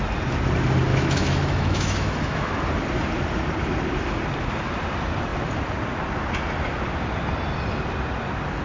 A busy intersection beside main transport hub
Docklands VIC, Australia